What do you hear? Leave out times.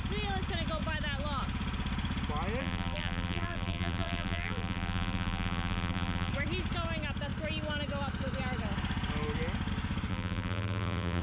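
An old Argo amphibious ATV's engine running steadily on a trail.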